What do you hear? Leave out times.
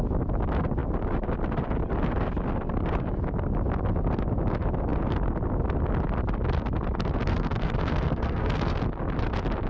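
Wind buffeting the microphone on the open deck of a cruise ship under way: a steady, heavy rush with most of its weight low down.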